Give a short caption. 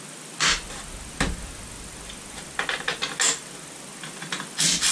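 Tools and mounting hardware being handled at a roof rail: scattered sharp clicks and light knocks.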